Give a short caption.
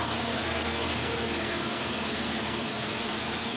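Steady machine noise of a running Heidelberg SM 74 sheetfed offset printing press: an even hum with a constant airy hiss over it.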